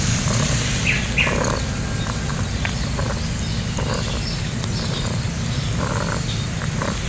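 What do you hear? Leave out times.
Tabby-and-white cat purring steadily while being stroked, with faint short high chirps now and then.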